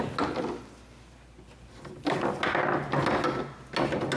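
Foosball in play: the hard ball knocked about by the rod-mounted figures and the rods clacking in the table. A few knocks at first, a short lull, then a quick flurry of hits in the second half.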